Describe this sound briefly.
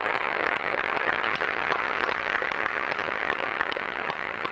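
Audience applauding in a theatre, the clapping slowly dying away.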